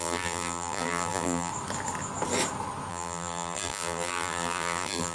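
Long metal spoon clinking and scraping against a metal saucepan while stirring milky tea: a handful of light, separate clinks spread irregularly through the stirring.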